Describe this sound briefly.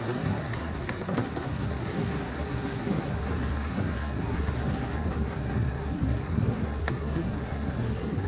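Heavy tropical downpour drumming steadily on a car during a thunderstorm, with a deep rumble underneath.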